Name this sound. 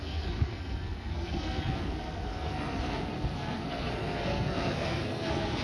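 jet airliner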